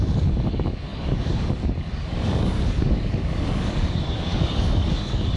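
Double-stack container freight train's well wagons rolling past close by: a steady, loud rumble of steel wheels on the rails.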